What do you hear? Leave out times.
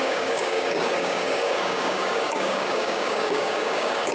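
Small blocks of pattern-welded steel being set down and stacked on a steel bar: faint, sharp metal clicks and taps, about half a dozen at irregular intervals.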